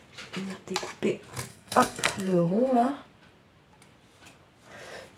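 Cardboard and a paper tube being handled, with short rustles and taps. About two and a half seconds in, a voice gives a brief wordless murmur with a wavering pitch.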